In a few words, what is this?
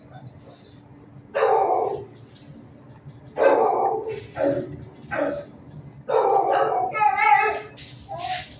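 dog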